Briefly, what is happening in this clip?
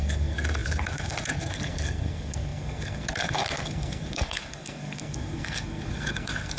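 Utility knife blade shaving and cutting into a bar of soap, with crisp crunching and crinkling as shavings break off, coming in irregular clusters of quick strokes.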